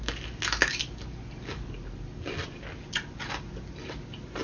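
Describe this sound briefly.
Close-up eating sounds of a raw Persian cucumber.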